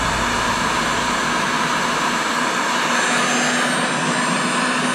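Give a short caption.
Electric heat gun running, its fan blowing steadily with a faint motor whine, shrinking heat-shrink tubing over an extension-cord splice.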